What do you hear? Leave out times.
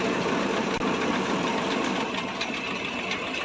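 Engine-driven carrot washing machine running steadily, its water pump and rotating mesh drum turning.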